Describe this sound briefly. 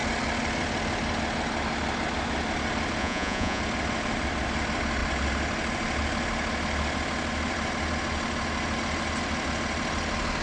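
2009 New Flyer D40LFR transit bus with its Cummins ISL diesel running steadily at an unchanging pitch.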